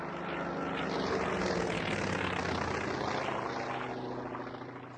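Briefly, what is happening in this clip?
Polikarpov I-16 fighter's nine-cylinder Shvetsov radial engine and propeller in a fly-past.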